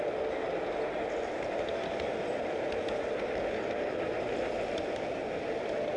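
Model train rolling along its track, heard from a camera riding on one of its cars: a steady rumble of wheels on rail with occasional faint clicks.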